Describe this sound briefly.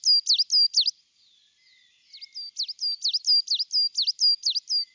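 Birdsong.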